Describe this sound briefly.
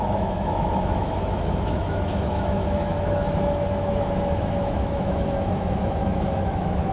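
Kawasaki C151B metro train running between stations, heard from inside the car: a steady rumble of wheels and running gear on the track.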